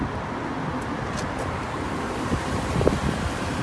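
Steady outdoor background noise: a low, fluctuating rumble under an even hiss, with no distinct event.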